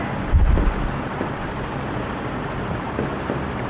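Stylus writing on an interactive display's screen, a faint scratching and tapping over steady background hiss, with a brief low thump about half a second in.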